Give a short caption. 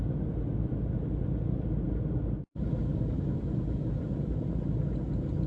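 A river boat's engine running steadily with a low, even hum.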